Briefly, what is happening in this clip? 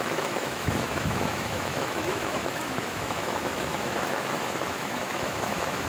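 Heavy rain falling steadily on the ground, with faint voices now and then.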